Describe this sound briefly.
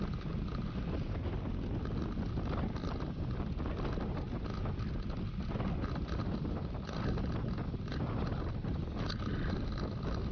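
Wind buffeting the microphone: a continuous low rumble that stays steady throughout.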